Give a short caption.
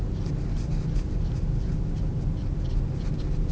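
Small paintbrush stroking and dabbing acrylic paint onto a canvas panel: faint, scratchy strokes that come and go, heard over a steady low hum.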